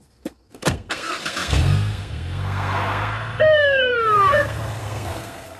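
A car door clicks open and thuds shut, then a car engine starts and runs steadily. About three and a half seconds in, a police siren gives one short downward-sliding whoop.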